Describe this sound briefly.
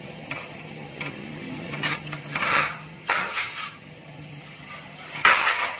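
Sheet-metal automatic transmission oil strainer from a Suzuki APV being handled in a metal drain pan: a series of irregular knocks and clatters.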